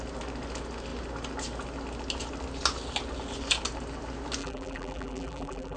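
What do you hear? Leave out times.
Spaghetti bolognese sauce simmering in a pan: a steady bubbling with a few sharp pops.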